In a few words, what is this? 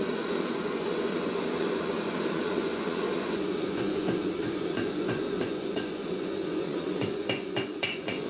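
file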